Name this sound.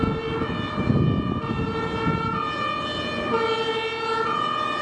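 fire truck siren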